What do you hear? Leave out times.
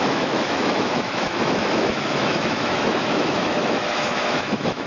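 Tractor-drawn Grimme potato harvester working in the field: a steady, dense mechanical noise from the machine and its conveyors as potatoes are elevated into a trailer alongside.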